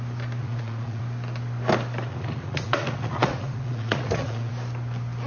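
Several sharp plastic clicks and knocks as the window switch panel's wiring harness is plugged back in and the panel is pressed into the door trim, over a steady low hum.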